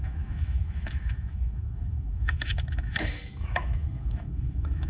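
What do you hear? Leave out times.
Rubber hose being worked by hand onto a fitting, lubricated with oil: scattered rubbing, scraping and small clicks of handling.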